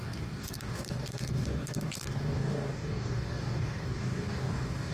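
Sharp plastic clicks and crackles from a toy capsule being handled and pried at, clustered between about one and two seconds in, over a steady low engine hum.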